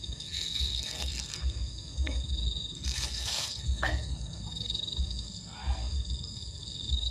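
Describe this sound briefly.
Insect chorus trilling steadily in a high, pulsing drone, typical of crickets in grass at a pond's edge.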